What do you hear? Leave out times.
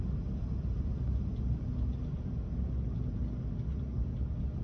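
Renfe Class S120 high-speed train running, a steady low rumble that holds unchanged throughout.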